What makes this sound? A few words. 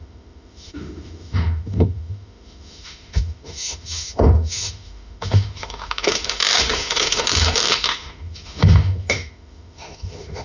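knife sharpening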